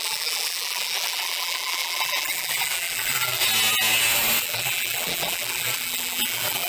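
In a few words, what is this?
angle grinder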